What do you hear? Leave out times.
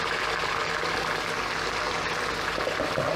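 Raw potato sticks deep-frying in hot oil in a kazan.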